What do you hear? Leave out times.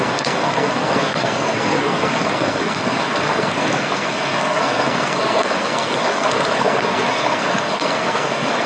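Wood campfire burning with a steady crackling hiss and about five sharp pops.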